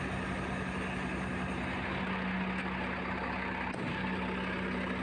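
Heavy truck's diesel engine idling steadily with a low, even hum, run after a start to build up air pressure in the air-brake system.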